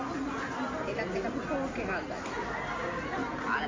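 Indistinct chatter of several people talking at once in a large room, steady throughout with no clear words.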